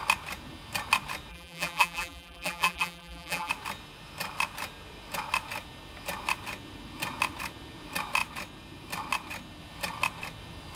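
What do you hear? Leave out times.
Model Trevithick dredging steam engine running on live steam.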